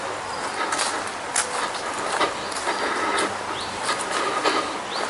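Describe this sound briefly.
Footsteps of someone walking over grass and a leaf-strewn earth path, each step a soft irregular knock, with a few short rising bird chirps.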